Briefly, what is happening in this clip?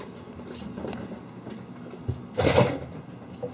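Kittens playing on a wooden floor: scattered taps, scrapes and knocks of paws and batted objects.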